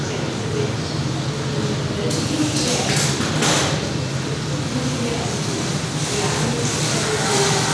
Mittelalterliche Gasse mit Fachwerkhäusern, Fußgängerzone.
ein Chor übt, Fußgänger...
a choir is practicing, pedestrians...
(Tascam DR-100MX3, EM172 (XLR) binaural)
Baden-Württemberg, Deutschland, 16 October 2019